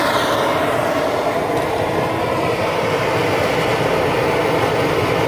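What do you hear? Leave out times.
MSR XGK EX pressurised multi-fuel stove burning at a steady full flame under a kettle, with a BernieDawg noise-damper cap fitted over the burner: an even, unbroken rushing noise from the burner jet.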